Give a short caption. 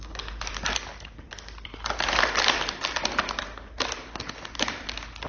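Close-up crinkling of plastic ice-cream wrappers and a cardboard ice-cream box being handled, in irregular rustling bouts, with some crunchy chewing in between.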